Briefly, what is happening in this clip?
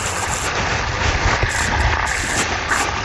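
Steady rush of a flowing creek.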